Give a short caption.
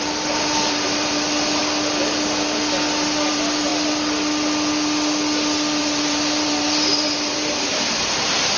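HOMAG CNC woodworking machining center running.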